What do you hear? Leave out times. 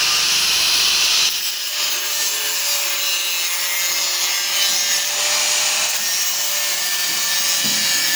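Handheld angle grinder grinding the steel frame of a motorcycle: a steady hiss of the disc on metal over the motor's whine.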